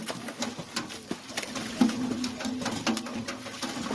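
Stocked catfish dropping out of an outlet pipe into a lake, making repeated sharp splashes, the loudest about two seconds in. A bird's low call is held for over a second in the middle.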